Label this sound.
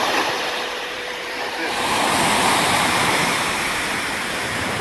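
waves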